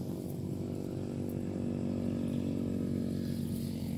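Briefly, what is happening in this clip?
An engine running steadily off camera.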